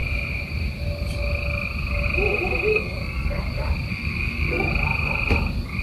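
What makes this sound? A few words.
frog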